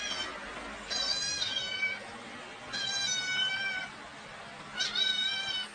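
Domestic cat meowing repeatedly, one drawn-out meow about every two seconds.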